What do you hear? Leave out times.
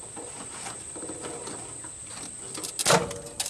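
Ford 300 straight-six being cranked by its starter with no spark, so it does not fire.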